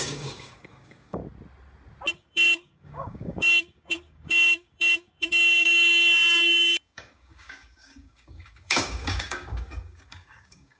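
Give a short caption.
A car horn honked by a dog sitting in the driver's seat: a string of short toots.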